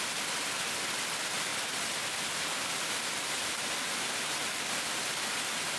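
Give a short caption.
Steady rain, an even hiss of falling water, strongest in the upper range.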